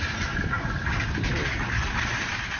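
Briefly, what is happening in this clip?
Steady rumble and clatter of traffic crossing the steel pontoon bridge deck.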